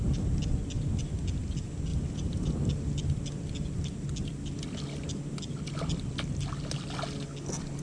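Spinning reel being cranked on a lure retrieve, ticking evenly about four times a second, over a low rumble of wind and water.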